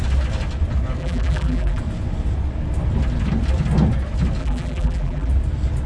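Running noise inside a CP Intercidades passenger carriage in motion: a steady low rumble with light clicks and rattles, and a brief dull knock about three and a half seconds in.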